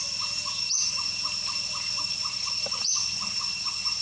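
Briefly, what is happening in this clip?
Cleaver chopping on a wooden cutting board.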